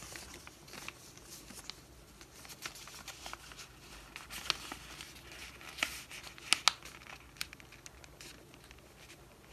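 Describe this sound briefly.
A sheet of paper being folded into a paper airplane by hand, its creases pressed and smoothed with the fingers: irregular rustling and crinkling with sharp little clicks and scrapes.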